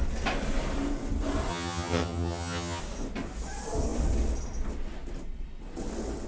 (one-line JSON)
{"title": "inside train munich - rosenheim", "description": "recorded june 6, 2008. - project: \"hasenbrot - a private sound diary\"", "latitude": "47.97", "longitude": "12.01", "altitude": "493", "timezone": "GMT+1"}